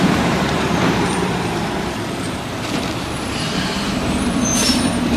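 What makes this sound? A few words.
garbage truck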